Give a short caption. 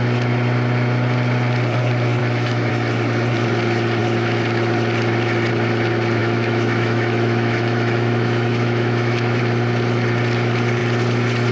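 A vehicle's engine running steadily while under way, under a constant rushing noise.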